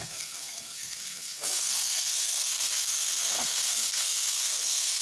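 Pieces of steak sizzling in a hot pan. The sizzle jumps louder about one and a half seconds in as the meat goes in, then runs as a steady hiss with a few faint ticks.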